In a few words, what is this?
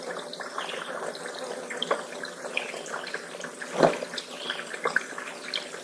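bird bathing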